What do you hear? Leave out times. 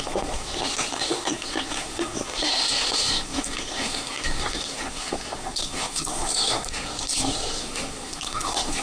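Close-up chewing and wet mouth sounds of a person eating rice and vegetables by hand, with irregular smacks and clicks.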